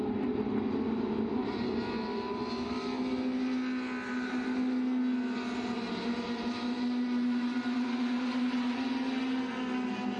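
A pack of small-displacement touring race cars running at high revs, several engines overlapping. One strong engine note holds a steady pitch through most of it, with the other cars' higher notes layered over it.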